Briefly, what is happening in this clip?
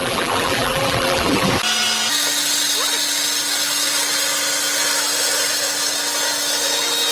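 Bandsaw running with a steady hum and cutting along a curved line through a pine board. The hum and cutting noise shift slightly several times as the board is fed.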